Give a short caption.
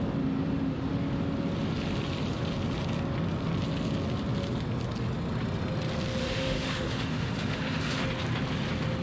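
Hidromek hydraulic excavator's diesel engine running under load, heard from the operator's cab, with the hydraulic whine coming and going as the boom, arm and bucket dig, swing and dump.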